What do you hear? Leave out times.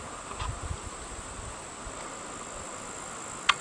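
Grassland insects chirring steadily at a high pitch, with a few sharp clicks scattered through it.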